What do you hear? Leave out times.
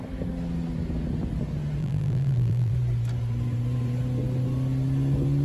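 Fiat X1/9's mid-mounted 1.5-litre four-cylinder engine running under way, heard from inside the cabin over road noise.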